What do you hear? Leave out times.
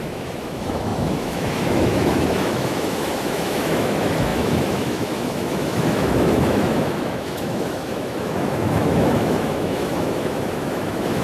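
Heavy storm surf breaking and rushing on the shore, with strong wind buffeting the microphone.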